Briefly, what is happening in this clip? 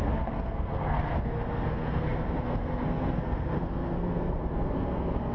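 Steady wind rush and road noise from a convertible cruising at highway speed with its top down, with a faint engine hum that slowly rises in pitch several times.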